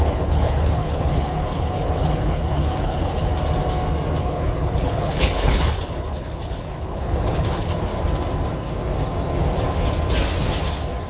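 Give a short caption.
Scania N94UD OmniDekka double-decker bus under way, heard from the upper deck: a steady low diesel drone with road noise, a faint whine that drifts slowly in pitch, and a few short rattles from the body and fittings.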